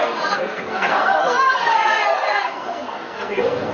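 Several people talking over one another: spectators chatting at the pitchside.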